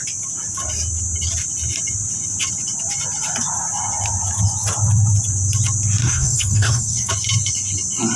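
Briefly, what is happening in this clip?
A steady high insect trill, like crickets, in the background, with scattered faint clicks and rubbing from hands working a rubber seal onto a porcelain toilet's outlet horn.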